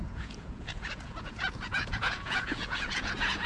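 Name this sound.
gull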